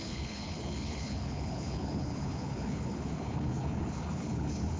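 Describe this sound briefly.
Inside an MTR Kwun Tong Line metro car as the train pulls out of a station and picks up speed.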